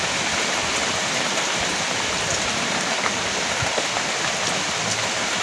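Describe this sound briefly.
Steady rain falling, an even hiss with the occasional sharp tick of a drop.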